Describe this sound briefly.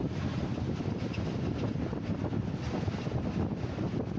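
Passenger train running along the track, with a steady rush of wind buffeting the microphone over the rumble of the coaches.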